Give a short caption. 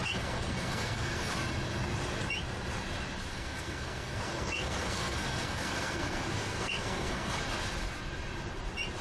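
Loaded coal train of open-top steel hopper cars rolling past close by: a steady rumble with a rhythmic clatter of wheels over the rail joints.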